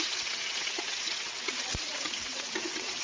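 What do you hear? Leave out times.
Chopped onions frying in hot oil: a steady sizzle with scattered small pops.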